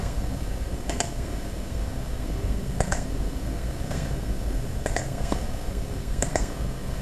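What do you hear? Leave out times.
Computer mouse button clicking.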